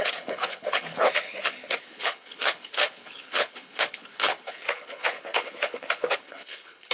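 Kitchen knife chopping red onions on a plastic cutting board: a steady run of sharp knocks, about three a second.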